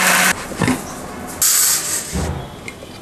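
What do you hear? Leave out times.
Electric mixer grinder running with its lid held down, grinding dry spice mix in the steel jar.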